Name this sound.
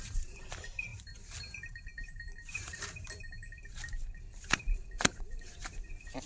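goat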